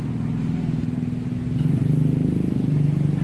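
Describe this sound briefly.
A steady low motor hum, like an engine idling, runs throughout.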